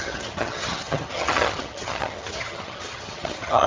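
Footsteps on a hard, polished corridor floor, a step about every half second to second.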